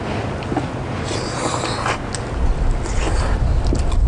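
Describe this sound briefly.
Eating sounds: chewing and slurping, with scattered sharp clicks of utensils against the cast-iron pot-lid griddle, over a steady hiss.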